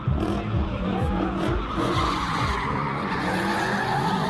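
Drift car sliding sideways with its engine revving and tyres screeching, the screech loudest in the second half.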